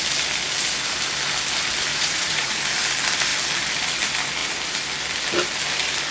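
Corn tortillas frying on a cast iron griddle: a steady sizzle.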